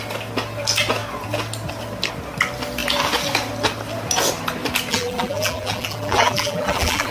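Spoons and chopsticks clinking and scraping against metal bowls and a metal rice cup during a meal, with scattered small clicks and eating sounds. A faint steady hum runs underneath.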